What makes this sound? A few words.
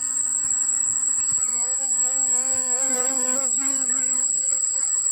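honeybee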